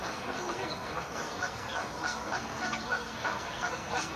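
Day-old swan cygnets peeping: a rapid run of short, high calls, about four a second.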